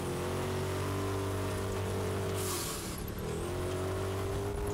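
Side-by-side UTV engine pulling up a dirt trail, heard from inside the cab. A steady loud drone dips in pitch about three seconds in and climbs back, with a short burst of hiss just before the dip.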